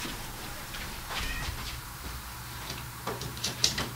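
A cat choking, heard faintly, with a few light clicks near the end.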